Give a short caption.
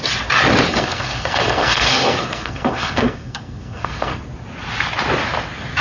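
Clear plastic sheeting crinkling and rustling in irregular bursts as it is handled and pulled over a door frame.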